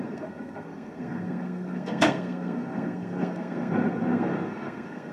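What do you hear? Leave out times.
Excavator running with a steady engine hum as its toothed bucket tears into a brick building, with scattered cracks and crashes of breaking masonry and debris.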